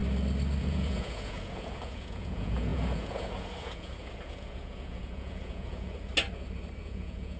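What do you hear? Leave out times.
Ford F150's 5.4L V8 on 2.25-inch straight-piped true dual exhaust with no mufflers, idling with a loud, deep exhaust note.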